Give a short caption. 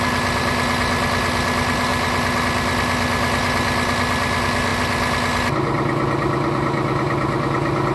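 Scania R 450's 13-litre DC13 inline-six diesel idling steadily, heard close in the open engine bay under the tilted cab.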